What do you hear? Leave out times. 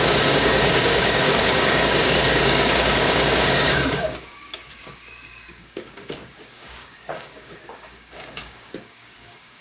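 Electric domestic sewing machine running as it stitches a seam through printed fabric.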